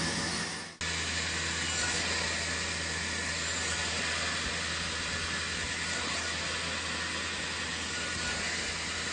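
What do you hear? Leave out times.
Band saw running and cutting thin wooden strips fed through a spring-loaded wooden template: a steady motor hum under the hiss of the blade in the wood.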